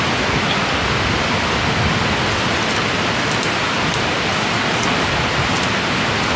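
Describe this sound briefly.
Steady hiss of heavy rain with a few faint ticks.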